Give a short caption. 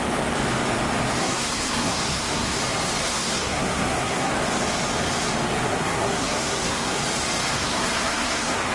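Taiga OS-1 log-rounding machine running: its electric motors and milling cutter head give a steady, loud mechanical whir.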